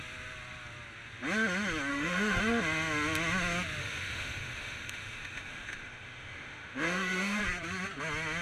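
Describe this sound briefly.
Dirt bike engine heard from the rider's helmet, revving hard and pitching up and down again and again as the rider accelerates, shifts and rolls off the throttle around a motocross track.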